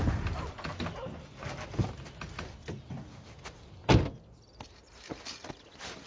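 Jeep door shut with a sharp knock about three and a half seconds in, among lighter knocks and clicks.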